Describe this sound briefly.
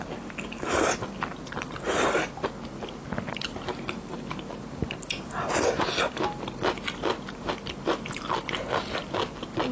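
Close-miked slurping and chewing of noodles in a thick, sticky sesame-paste malatang sauce.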